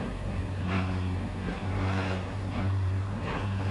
Lithuania, Utena, industrial
at the entrance of metal product factory
20 January 2011